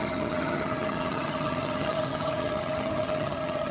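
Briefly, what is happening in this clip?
Small ride-on vibratory roller's engine running steadily while compacting gravel. A constant whine holds over the engine, with a couple of brief louder swells.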